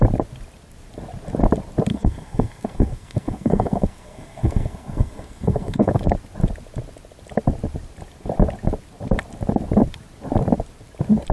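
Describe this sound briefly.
Underwater action camera's microphone picking up water moving around it as the snorkeler swims.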